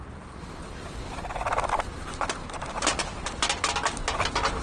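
Footsteps of hard-soled shoes on pavement, sharp irregular clacks starting about two seconds in and running on at a walking pace.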